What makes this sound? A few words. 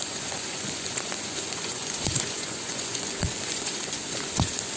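clicks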